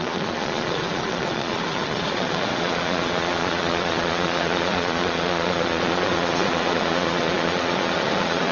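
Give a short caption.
Diesel railcar heard from inside its passenger cabin: a steady engine rumble and running noise that grows gradually louder.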